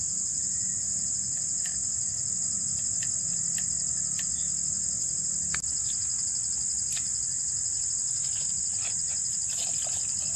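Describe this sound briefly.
A steady, high-pitched chorus of crickets and other insects, with scattered faint clicks.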